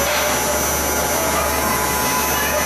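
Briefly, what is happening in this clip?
Small 12 V brushed DC gear motor running steadily with a hum as its crank linkage slowly rocks a steel arm. A few sharp clicks stand out.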